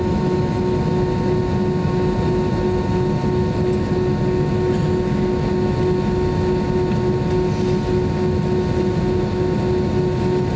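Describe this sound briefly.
Cabin noise of an Airbus A320-232 taxiing on its IAE V2500 engines: a steady rumble with two constant whining tones, unchanged throughout.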